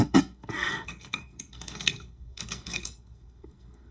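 Light clicks and clatter of plastic makeup cases and compacts being handled, put away and picked up, in an irregular string of small knocks.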